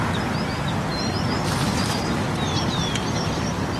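Small birds chirping again and again in short, quick notes over a steady low rumble of outdoor noise, with a brief hiss about one and a half seconds in.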